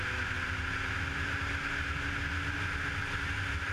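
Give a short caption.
Yamaha snowmobile running along a trail, its engine note under a steady high whine.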